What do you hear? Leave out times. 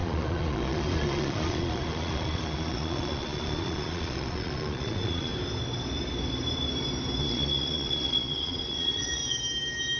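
Metra commuter train passing.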